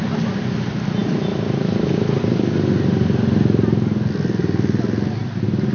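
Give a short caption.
Small outboard motors on inflatable rescue boats running on the water, mixed with the indistinct chatter of a crowd.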